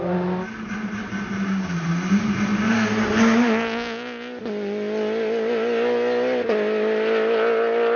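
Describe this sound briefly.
Rally cars going by one after another on a tarmac stage, their engines revving hard, rising and falling in pitch through gear changes and lifts into corners.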